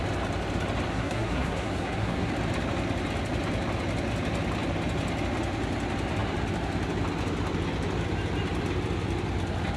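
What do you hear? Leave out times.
Crawler-mounted water well drilling rig at work, its engine running steadily and loudly with a continuous mechanical drone and no let-up.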